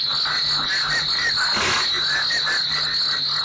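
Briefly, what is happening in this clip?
A dense night insect chorus, a steady high trilling that never lets up, over a constant low hum.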